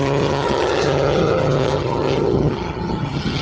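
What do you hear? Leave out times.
Giant-scale RC Yak 54's Valach 420 petrol engine and propeller passing overhead.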